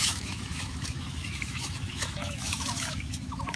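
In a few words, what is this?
bird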